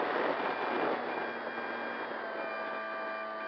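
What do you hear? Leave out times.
Electric motor and propeller of an E-flite Apprentice STS model plane running under power, heard from a camera on board.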